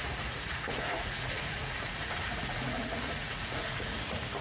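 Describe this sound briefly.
Chicken breast and shallots sizzling steadily in a hot skillet on a gas stove, a continuous frying hiss. A few light, scattered knife taps from garlic being chopped on a cutting board sound over it.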